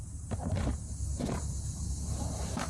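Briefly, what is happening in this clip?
Plastic lid of a Moultrie deer feeder's hopper being set and fitted on: a handful of short, scattered knocks and clicks.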